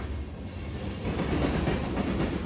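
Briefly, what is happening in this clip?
Freight train cars rolling past with steel wheels clattering on the rails.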